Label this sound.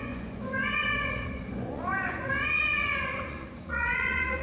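cat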